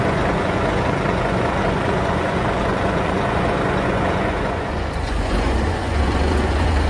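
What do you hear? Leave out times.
Diesel engine of a Scania G360 truck idling steadily, with wind rumbling on the microphone.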